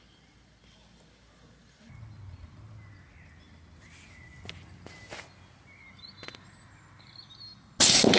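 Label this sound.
rifle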